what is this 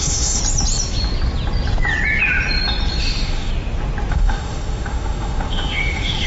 Soundscapes > Nature
250418 11h59 Gergueil West forest Wood Pecking bird
Subject : Heard this sound in the forest, I was wondering if it was someone out there hamering something or whatnot. It surly was a bird Date YMD : 2025 04 18 11h59 Location : Gergueil France. Hardware : Tascam FR-AV2, Rode NT5 ORTF Weather : Half clear half cloudy, mostly on the cloudy side. Processing : Trimmed and Normalized in Audacity. Probably some fade in/out.
Tascam, field, FR-AV2, cote-dor, country-side, countryside, ORTF, bugs, rural, france, Bird